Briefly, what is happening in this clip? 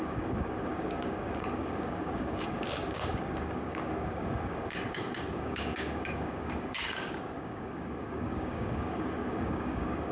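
Plastic toy fruits and vegetables being cut apart with a plastic toy knife and handled: short scraping rips and plastic clicks in irregular clusters, over a steady background noise.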